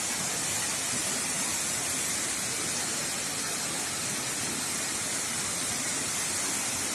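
Waterfall rushing steadily as the water pours and cascades over boulders, an even, unbroken rush of water.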